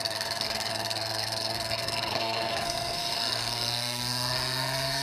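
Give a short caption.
Two-stroke kart engine running at high revs, heard from on board the kart.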